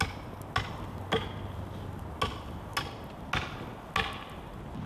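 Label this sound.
axe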